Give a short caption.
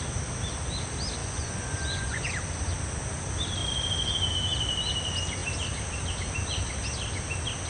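Cicadas droning steadily in a high, even chorus.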